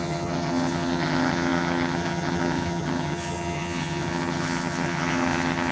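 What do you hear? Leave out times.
The small engine of the vehicle being ridden, running steadily at an even speed.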